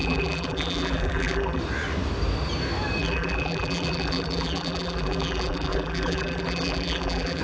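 Passenger train rolling slowly along a station platform with a low rumble and a thin, steady high squeal from the wheels. A bird calls over it with a run of short falling chirps, about two a second, through the middle.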